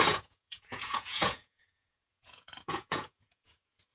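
Handling noise from a Holley 4150 carburetor being lifted, turned around and set back down on a cardboard-covered workbench: a few short scrapes and knocks. The loudest comes right at the start, with more about a second in and about three seconds in.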